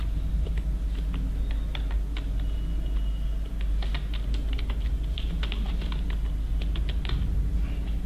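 Computer keyboard being typed on: irregular, quick key clicks over a steady low hum.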